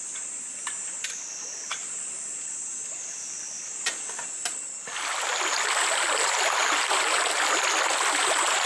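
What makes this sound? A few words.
insect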